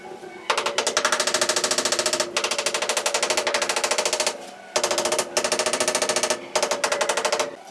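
Rapid, even tapping of a tool on a ceramic wall tile freshly set on mortar, bedding it against the wall. It comes in two long runs of several seconds each with a brief pause between, and stops near the end.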